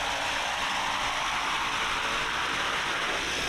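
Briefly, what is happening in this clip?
Floatplane engine running close by.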